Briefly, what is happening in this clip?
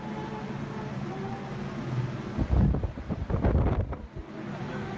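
Air from a large industrial floor fan buffeting the microphone in several loud rumbling gusts, over a steady hum.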